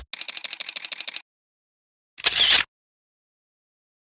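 Camera shutter clicks: a single click, then a rapid run of about ten clicks a second lasting about a second. A louder short noisy burst follows about two and a half seconds in.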